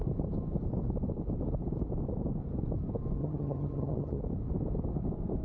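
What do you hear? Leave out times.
Suzuki Jimny driving steadily along a gravel forest track: engine and tyre noise, with wind on a roof-mounted microphone.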